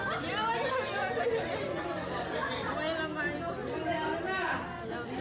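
Several voices talking and chattering at once, with no single clear speaker.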